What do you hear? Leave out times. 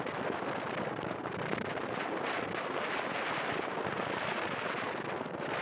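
Wind buffeting the microphone.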